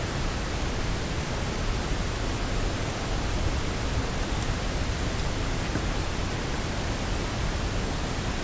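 Steady hiss of an open microphone's background noise, with no other clear sound.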